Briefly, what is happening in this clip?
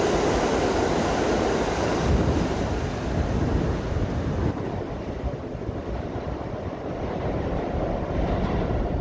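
New York City subway train of R62A cars pulling out of the station.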